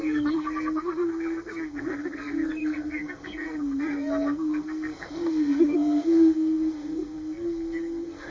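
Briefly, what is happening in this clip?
Greater prairie-chickens booming on a lek: the males' overlapping low, hollow hoots make one steady drone, shifting slightly in pitch. Over it come many short higher calls that rise and fall.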